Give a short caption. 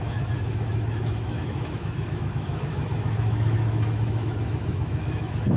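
Indian Railways passenger coaches rolling slowly past, over a steady low engine drone.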